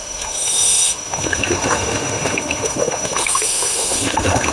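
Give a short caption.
Scuba breathing through a regulator, heard underwater.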